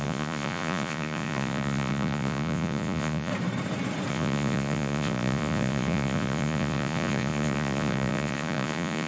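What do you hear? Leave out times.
Motorized rail cart running along the track, its small engine holding a steady low drone without pauses.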